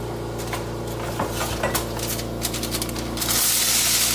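Sheet of aluminium foil rustling and crinkling as it is handled to cover a baking pan, starting loudly about three and a half seconds in, after a few light taps and clicks.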